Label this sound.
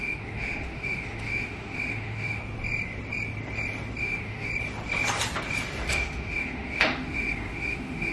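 paper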